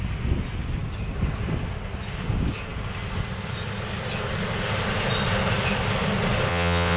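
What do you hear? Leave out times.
Case IH 8010 combine harvester cutting barley, its engine and threshing machinery running steadily.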